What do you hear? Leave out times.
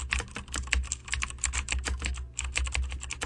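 Rapid typing on a computer keyboard.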